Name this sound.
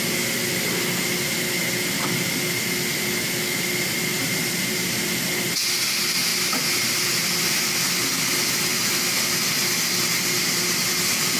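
hiss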